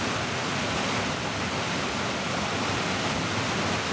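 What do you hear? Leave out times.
Fast creek rushing over boulders through a narrow rock gorge: a steady, loud, even whitewater rush with no letup.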